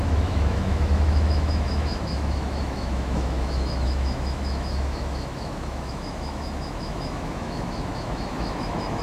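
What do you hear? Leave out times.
Heavy machinery working at a distance, a steady broad rumble from a hydraulic excavator dismantling a scrapped railcar.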